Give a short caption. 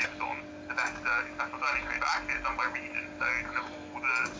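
Podcast speech received over single sideband by a homebrew 40m superhet receiver set for high side VFO injection, heard through its small speaker: a thin, narrow-band voice with a steady low hum underneath.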